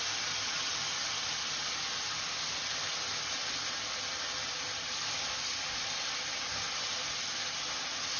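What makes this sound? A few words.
frying food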